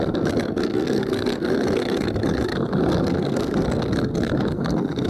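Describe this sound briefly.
Toyota Tacoma pickup driving on a dirt road, heard from a camera mounted outside the truck: a steady rumble of engine and tyres on dirt with wind on the microphone, and many small clicks and knocks throughout.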